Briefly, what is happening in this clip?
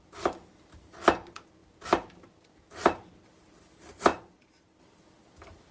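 Kitchen knife cutting a peeled turnip into chunks on a cutting board.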